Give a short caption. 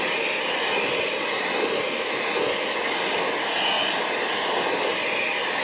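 Handheld vacuum cleaner running steadily with a high motor whine, its crevice nozzle held against a cat's coat to suck up loose fur during brushing.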